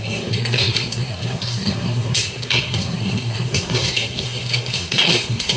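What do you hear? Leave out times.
Crackling wood fire heard through a TV's speakers: a low steady rumble with scattered sharp pops.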